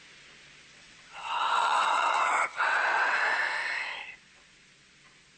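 A man's drawn-out, breathy whisper of the word "carpe", about three seconds long with a short break partway through.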